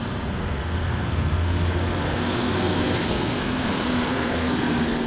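Steady urban road traffic: a continuous wash of passing cars, with a low engine rumble swelling about a second or two in.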